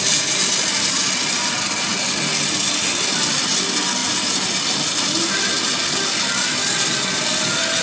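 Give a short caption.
Glassblowing torch flame burning with a steady hiss.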